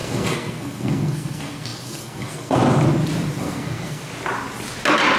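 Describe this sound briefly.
Stage noises during a dark scene change.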